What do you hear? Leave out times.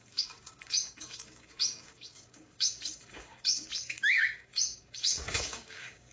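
Pet budgerigars chirping and chattering in short, high calls.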